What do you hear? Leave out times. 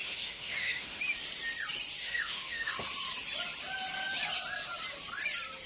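Many caged songbirds chirping and whistling at once, a dense overlapping chorus of short high calls over a constant high shrill hiss of calls.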